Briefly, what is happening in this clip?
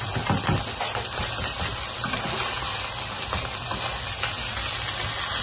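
Quesabirria, a tortilla filled with mozzarella and birria meat, sizzling steadily as it fries in oil in a nonstick frying pan.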